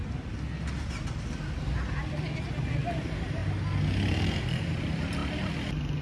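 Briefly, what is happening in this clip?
Street traffic noise: a continuous low rumble of cars and other road vehicles.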